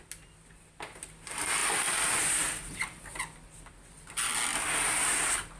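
A large plastic evaporative air cooler scraping and rattling over the floor as it is swung round by hand, in two pushes of about a second each, with a few light knocks between them.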